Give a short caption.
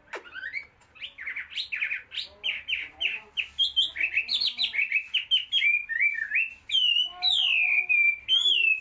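Caged wambi singing vigorously in two long bouts of rapid, chattering whistled notes that swoop up and down.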